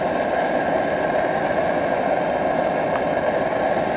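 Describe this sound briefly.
Backpacking stove burner running steadily under a pot of water, turned down to a simmer.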